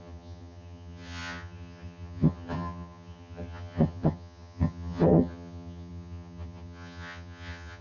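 Flat fieldstone being shifted and set on top of another stone in a rustic rock step: a string of sharp stone-on-stone clunks, the loudest about four and a half seconds in, with softer scraping and rustling of soil and dry leaves before and after.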